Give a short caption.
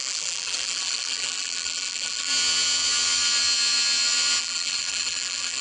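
Ryobi angle grinder with a cut-off disc cutting through a metal RC boat driveshaft.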